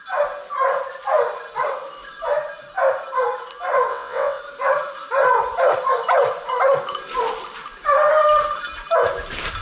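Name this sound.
dog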